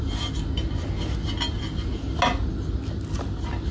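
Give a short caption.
Scattered metal clinks and taps from a Phillips screwdriver turning a hex-socket screw into the metal base of a floor stand. A few single clicks.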